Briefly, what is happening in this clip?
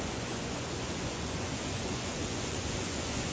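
Waterfall: a steady rush of falling water that holds even and unbroken.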